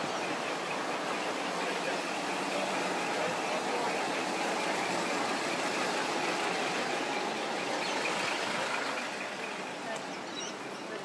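Outdoor street ambience: a steady vehicle engine running with indistinct voices mixed in, easing somewhat about nine seconds in.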